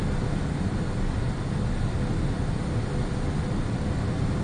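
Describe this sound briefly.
Cabin noise inside a Boeing 787-8 airliner in flight on its approach: a steady rumble of engines and rushing air, with a faint steady hum above it.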